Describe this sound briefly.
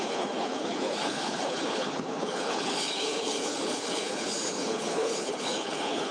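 Kawasaki R-143 subway car running on the rails: a steady rumble of wheels on track under the high whine of its Bombardier MITRAC 1508C traction motors.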